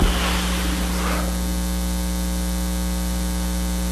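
Steady electrical mains hum, with a faint thump about three-quarters of half a second in followed by a brief soft rustle.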